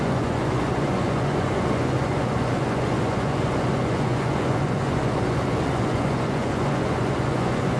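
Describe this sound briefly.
Helicopter in flight heard from inside the cabin: loud, steady rotor and engine noise with a constant low hum underneath.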